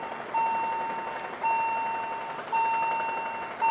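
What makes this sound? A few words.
crossing bell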